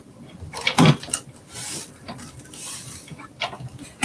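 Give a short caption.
Hands working at the rear of an e-bike frame during unboxing: scattered light clicks and soft rustling.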